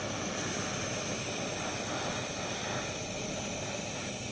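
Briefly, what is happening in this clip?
Jeweller's gas torch burning with a steady hiss as its flame heats the joint of a gold bangle, starting just after a single sharp click.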